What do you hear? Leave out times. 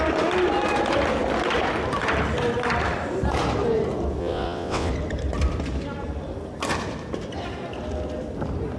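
Badminton rally.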